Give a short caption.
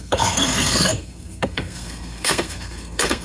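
Repeated hand scraping strokes of an abrasive on the rusted cleaver, as in filing, sanding or honing the metal.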